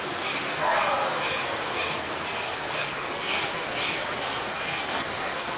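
Waterfall rushing steadily, with a faint high chirp repeating about twice a second over it and a brief swell about a second in.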